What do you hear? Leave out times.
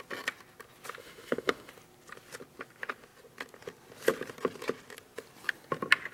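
Plastic Staz-On suspension being fitted into a hard hat shell, its clips pushed firmly into the shell's slots: irregular plastic clicks, taps and rattles, some in quick clusters.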